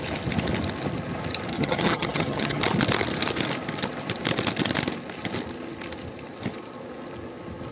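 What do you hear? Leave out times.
Rustling and crackling wind and handling noise on a handheld phone microphone.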